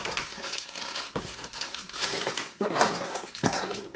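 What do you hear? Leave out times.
A small clear plastic bag crinkling and rustling as it is handled and opened, with a run of sharp crackles.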